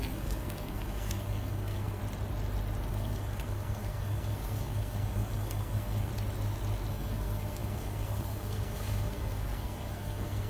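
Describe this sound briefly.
A pot of leafy greens boiling on a lit gas burner: a steady low hum and hiss with bubbling.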